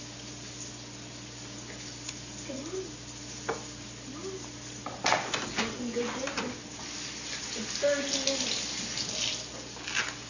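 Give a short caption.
Onion and butter sizzling steadily in a frying pan over a steady low hum.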